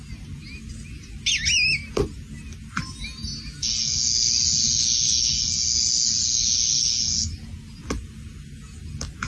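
Short warbling chirps, like the bird sounds of a tablet cat game, with a sharp tap about one and a half seconds in. Then a steady high hiss lasts about three and a half seconds.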